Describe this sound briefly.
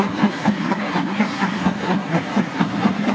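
Steam-hauled freight trains passing close by: a 'Super D' 0-8-0 and an 8F 2-8-0 with long rakes of wagons, their wheels clicking over rail joints in a fast, steady rhythm over a continuous rumble.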